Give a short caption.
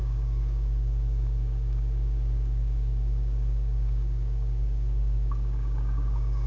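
Muffled underwater ambience: a steady low rumble.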